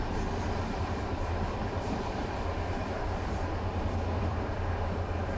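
Steady rumble and rush of a passenger train running along the line, heard from inside the carriage, with a strong low rumble underneath.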